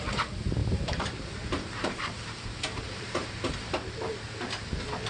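Two metal spatulas clacking and scraping on a flat steel griddle as chili-coated chicken pieces are turned and spread, over the sizzle of the frying chicken. The scrapes and clacks come irregularly, a couple every second.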